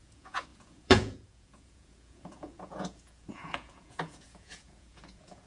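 Handling noises: one sharp knock about a second in, then a scatter of light plastic clicks and taps as the detachable power cord's connector is fitted into the socket on the back of an Instant Pot's plastic base.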